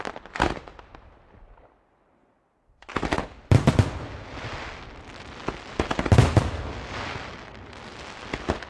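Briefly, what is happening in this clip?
Luigi Di Matteo fireworks display.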